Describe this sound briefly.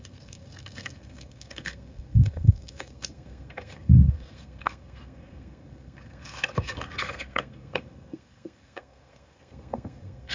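Hands working soft clay slime: pulling it out of a plastic mould, squeezing it and pulling it apart. Scattered small clicks and crackles, with a few louder squishes.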